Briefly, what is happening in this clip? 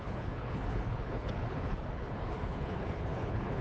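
Steady engine and tyre noise heard from inside the cabin of a Daihatsu Copen driving at a constant pace through a road tunnel, a deep even rumble that holds level throughout.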